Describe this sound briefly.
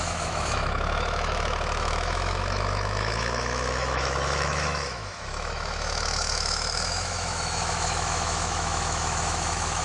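A 5.9-litre Cummins turbo-diesel in a 2001 Dodge Ram 2500, running through a 4-inch straight-pipe side-dump exhaust.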